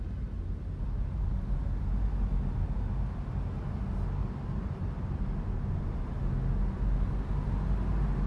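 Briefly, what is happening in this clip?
Steady low road and engine rumble of a car driving, heard inside the cabin.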